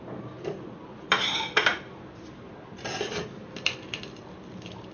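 Metal potato masher mashing boiled potatoes in a stainless steel bowl, clinking and scraping against the bowl in a few separate bursts.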